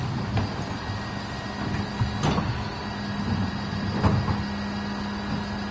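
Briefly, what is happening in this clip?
Mercedes-Benz Econic bin lorry's engine running steadily, with a few short knocks and clatters scattered over it.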